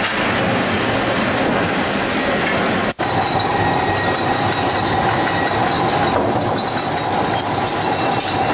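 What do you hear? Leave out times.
Sawmill conveyor machinery running: a loud, steady metallic clatter and rattle of lumber chain conveyors and boards, with a steady whine underneath.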